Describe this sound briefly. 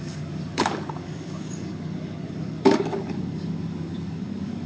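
Mud-coated plastic toys being handled and set down on a plastic tray, with four short knocks.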